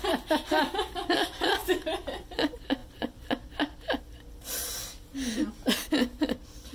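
A woman laughing: a long run of short, quick laughs, a breathy exhale about four and a half seconds in, then a few more chuckles. The sound cuts off suddenly at the end.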